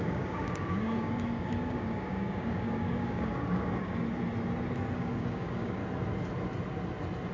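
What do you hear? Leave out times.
Steady road and engine noise inside a car's cabin at highway speed, with a low steady hum that fades in and out.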